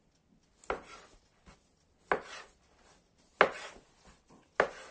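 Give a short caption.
Kitchen knife cutting soft yeast dough into pieces on a wooden board, the blade knocking on the board. Light taps and handling of the dough early on.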